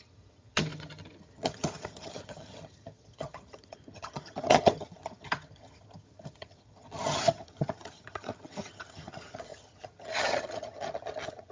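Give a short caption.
Cardboard card box being torn and pried open with gloved hands: a series of irregular rips, scrapes and rustles.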